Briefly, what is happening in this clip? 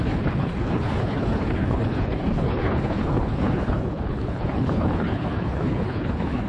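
Loud, steady rush of wind buffeting the microphone of a moving rider.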